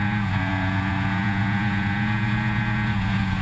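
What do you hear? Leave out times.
Triumph Daytona 675's three-cylinder engine at full throttle, climbing through the gears with a sharp drop in pitch at each upshift.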